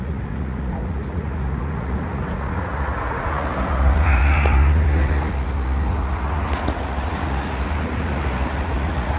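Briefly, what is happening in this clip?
Road traffic going by steadily.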